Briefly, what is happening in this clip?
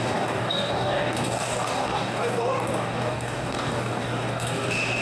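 Table tennis balls clicking off tables and bats, from this and neighbouring tables in a busy hall, over a background murmur of voices and a steady low hum.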